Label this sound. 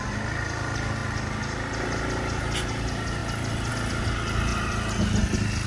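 vehicle engine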